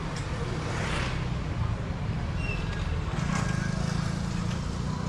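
Motor scooter engine running steadily under road and wind noise while riding, its note getting stronger about three seconds in.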